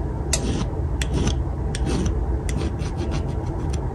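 Small hand file scraping across the edges of a cast lead jig head, deburring it where the pouring sprue was snipped off: faint, irregular light scrapes and ticks.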